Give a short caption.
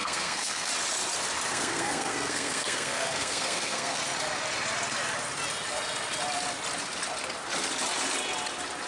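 A passenger train's rumble slowly fading as it moves away down the line, mixed with people's voices and street noise close by.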